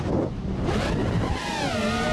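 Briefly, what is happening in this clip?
A 5-inch FPV freestyle quadcopter's brushless motors and propellers whining, recorded by the GoPro riding on it, with wind rush.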